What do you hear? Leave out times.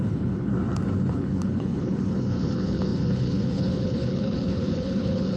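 Steady low hum and rumble with a few held tones, like an engine or machine running without change.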